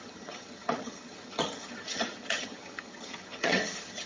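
Hands pressing pastry dough together in a stainless steel mixing bowl: a handful of irregular light knocks and taps from the metal bowl, the sharpest one about three and a half seconds in.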